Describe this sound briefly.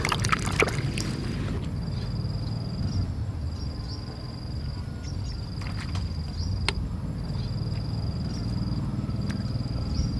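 Hands digging in wet mud and shallow puddle water.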